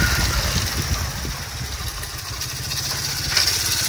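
Honda Astrea Prima motorcycle's small four-stroke single-cylinder engine running as the bike slows, then settling into a steady idle with an even low putter from about one and a half seconds in. The engine has Fanta in place of engine oil and runs rougher than usual.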